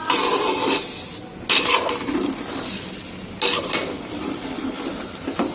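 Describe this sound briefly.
Metal spatula stirring sugar into ghee-roasted cracked wheat in a metal pot, scraping gritty against the pot.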